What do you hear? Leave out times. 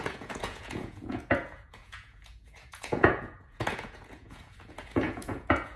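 A deck of tarot cards being shuffled by hand: repeated short rustles and slaps of the cards.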